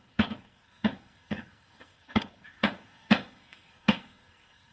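Hand claps: about eight sharp claps at an uneven pace over four seconds, then they stop.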